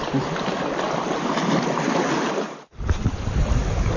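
Small sea waves washing over shore rocks, with wind rumbling on the microphone. The sound cuts out for an instant about three seconds in, and the wind rumble is stronger after that.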